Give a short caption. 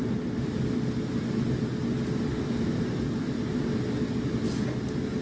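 Class 450 Desiro electric multiple unit running, heard from inside the carriage.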